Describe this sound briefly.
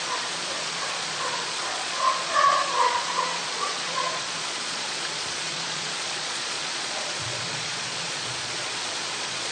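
Steady rushing hiss of running water.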